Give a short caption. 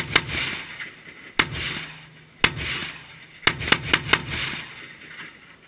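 Semi-automatic AR-15-style rifle fire: about a dozen sharp shots, some single and two quick strings of four, each trailing off in an echo.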